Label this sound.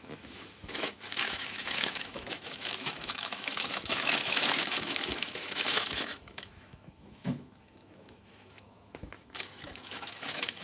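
wrapper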